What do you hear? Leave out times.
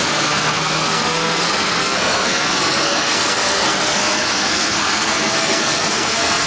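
Honda Accord 2.0T's turbocharged 2.0-litre K20C4 four-cylinder making a full-throttle pull on a chassis dyno.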